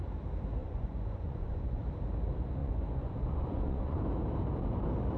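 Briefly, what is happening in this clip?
Seoul Subway Line 1 electric train running.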